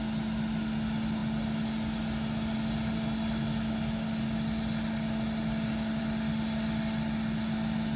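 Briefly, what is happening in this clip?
Northrop F-5 jets' J85 turbojet engines running at idle on the ramp: a steady loud jet whine and rumble.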